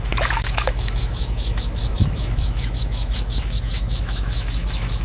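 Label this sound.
nestling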